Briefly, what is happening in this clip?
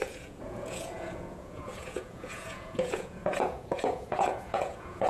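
Steel spoon scraping thick cake batter out of a mixing bowl into a cake tin.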